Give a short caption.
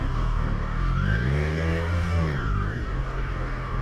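Triumph Street Triple RS's 765 cc three-cylinder engine running under way.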